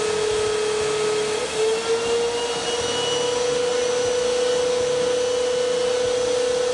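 Two canister wet/dry vacuum cleaners running steadily with a constant whine and rushing hiss, their suction holding vacuum shoes to the ceiling. About two seconds in the whine wavers briefly and settles slightly higher.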